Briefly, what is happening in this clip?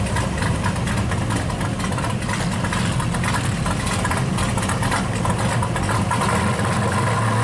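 Loud exhausts of hot rods and muscle cars driving past, in three short clips split by brief silences: a late-model Ford Mustang.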